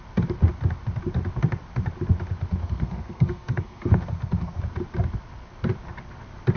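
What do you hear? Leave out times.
Typing on a computer keyboard: an irregular run of keystrokes with short pauses between words.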